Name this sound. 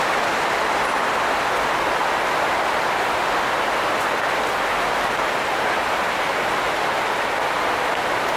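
street traffic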